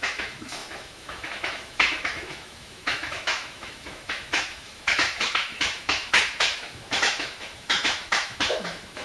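Wet mouth sounds of eating by hand: irregular lip smacks, sucking and chewing on a piece of food, coming thicker and faster from about halfway through.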